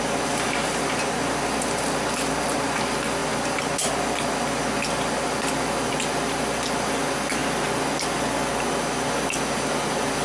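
Sparse light clicks of chopsticks touching ceramic dishes, with one sharper click about three and a half seconds in, over a steady low hum.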